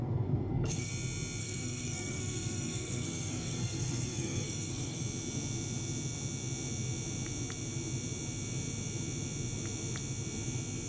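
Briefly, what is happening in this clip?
Small liquid-circulation pump running with a steady low hum and rumble.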